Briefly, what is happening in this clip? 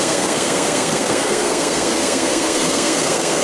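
Electric guitars and bass holding a dense, steady drone of noise with no drum beat, recorded in mono on a portable cassette player.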